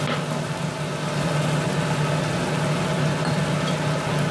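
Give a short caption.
Peppers, onions and tomato sauce sizzling in a frying pan, with a spatula stirring and clicking against the pan now and then.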